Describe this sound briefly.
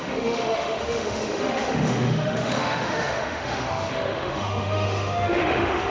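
Indistinct voices of other people talking in a large, echoing hall.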